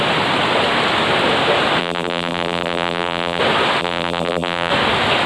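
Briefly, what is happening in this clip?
Steady rain falling on paving, puddles and potted plants, a dense, even hiss.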